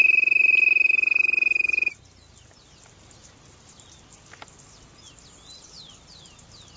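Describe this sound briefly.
Whistled codorna piriri (small quail) calls.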